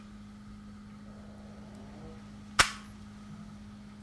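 A single camera shutter click about three-quarters of the way in, over a low steady hum.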